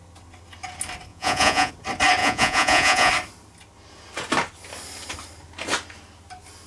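Coping saw cutting the waste from dovetail pins in a board held in a bench vise: a run of quick rasping strokes starting about one and a half seconds in and lasting about two seconds. Later come two separate sharp knocks.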